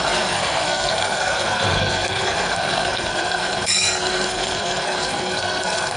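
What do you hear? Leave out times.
Onions and yogurt sizzling in hot oil in an aluminium pressure-cooker pot, a steady frying hiss. A steel ladle stirs and clinks against the metal pot a few times.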